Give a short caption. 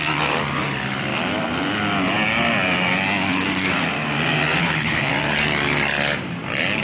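Several motocross dirt bike engines revving, their pitch rising and falling as the riders accelerate, ease off and shift. The bikes overlap, and one is loud as it rides close by.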